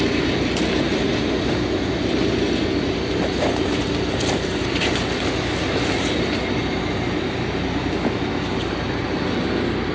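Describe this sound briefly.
A vehicle engine running steadily at idle, an even low rumble, with a few faint clicks over it.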